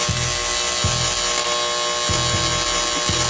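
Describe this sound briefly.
Electric arc welding on an aluminium gearbox casting.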